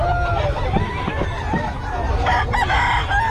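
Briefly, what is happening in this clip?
Gamecock roosters crowing several times and clucking, over background chatter and a steady low rumble.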